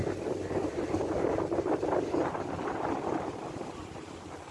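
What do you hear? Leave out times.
Moving passenger boat's engine running under a rush of water and wind buffeting the microphone.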